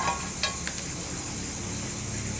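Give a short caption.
Greens frying in a pan over an open wood fire: a steady sizzle and hiss throughout.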